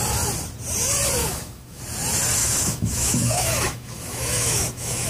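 A run of hissy, rushing noises close to the phone's microphone, about one a second, rising and falling.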